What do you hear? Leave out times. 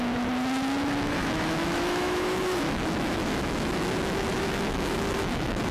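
Racing motorcycle engine heard on board at speed.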